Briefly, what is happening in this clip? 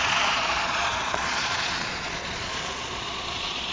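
Soapstone pencil scratching across a black-painted board as circles are drawn: a soft hiss that swells with each stroke.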